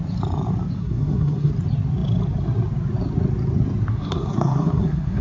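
Black-and-white domestic cat purring steadily, a continuous low rumble picked up with the microphone right against its fur.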